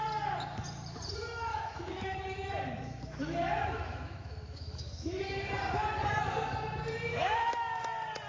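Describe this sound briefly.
Basketball bouncing on a concrete court during play, with players and onlookers shouting and talking over it.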